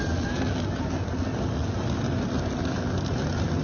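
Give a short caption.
Tunnel boring machine grinding through the rock face as it breaks through into the shaft: a loud, steady, even rumble, with water from hoses spraying onto the rock.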